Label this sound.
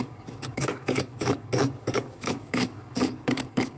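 frost scraping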